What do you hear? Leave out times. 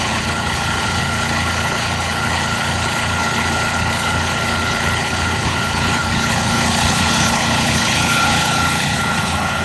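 Mini excavator's small engine running steadily while the machine tracks and turns, with a steady high whine above the engine note.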